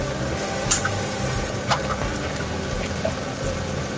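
Shallots, ginger and curry powder sizzling gently in a cast-iron Dutch oven, a steady hiss with a faint steady hum, broken by a few short clicks about one and two seconds in.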